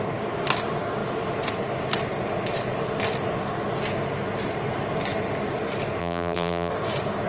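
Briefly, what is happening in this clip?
Chicken sizzling steadily in margarine in a frying pan, while a hand pepper mill grinds black pepper over it with scattered crunching clicks.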